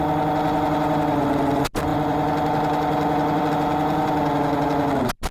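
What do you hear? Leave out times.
Model airplane's motor and propeller running steadily at flight power, heard from a camera mounted on the craft, with its pitch sagging slightly a couple of times as the throttle eases.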